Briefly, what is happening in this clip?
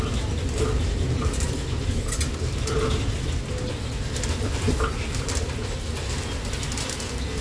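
City bus in motion heard from inside the passenger cabin: a steady low engine and road rumble.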